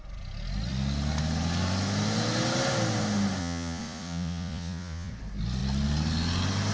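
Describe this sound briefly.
Opel Frontera A Sport's engine under load in deep mud.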